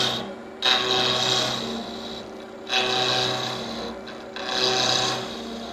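Wood lathe running while a turning tool cuts a maple blank down from square to round: four passes of the tool, each a loud scraping cut into the spinning wood, over the lathe's steady hum. After the last pass, about five seconds in, only the lathe is heard.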